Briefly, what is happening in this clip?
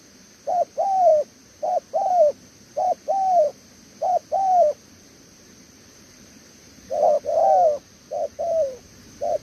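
Spotted dove cooing: a long run of short, low, arched coos, many in pairs.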